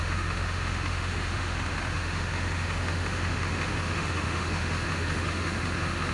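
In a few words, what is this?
diesel engine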